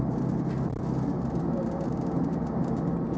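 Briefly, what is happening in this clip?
Metro-Scania single-decker bus engine running steadily, a loud drone heard from inside the passenger saloon while the bus is under way.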